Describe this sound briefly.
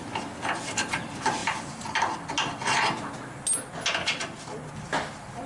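Irregular metal clinks, knocks and scraping from hand work on the rusty rear bumper bracket under a Ford F100 pickup, as the bumper's fastenings are worked loose.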